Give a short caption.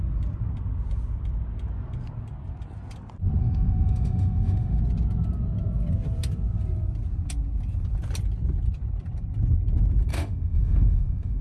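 A car driving, with a steady low rumble of road and engine noise and a few sharp clicks or knocks scattered through it.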